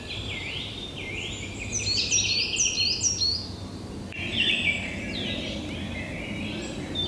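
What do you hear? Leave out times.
Woodland birdsong: several songbirds singing in repeated bursts of quick chirps and trills, over a steady low background noise.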